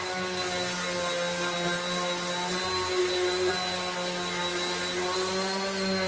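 Electric random orbital sander running steadily while sanding the wooden blade of a cricket bat, its motor hum wavering slightly in pitch as the sander is pressed and moved over the wood.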